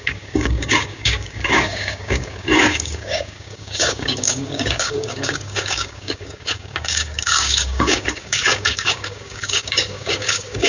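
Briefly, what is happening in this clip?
Close-miked chewing of a person eating chicken biryani by hand, heard as many short, irregular clicks and smacks, with fingers working rice on the plate.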